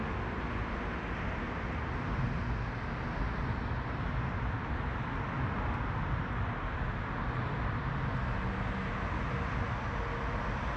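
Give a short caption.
Steady road traffic running on a multi-lane road.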